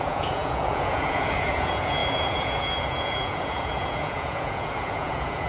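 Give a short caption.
Inside a Kawasaki–CRRC Sifang CT251 metro train running through a tunnel: steady rumble and rushing noise.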